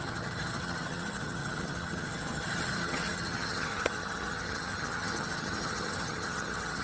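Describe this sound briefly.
Magni M16 autogyro in flight: its engine and pusher propeller running with a steady drone, mixed with wind rush in the open cockpit.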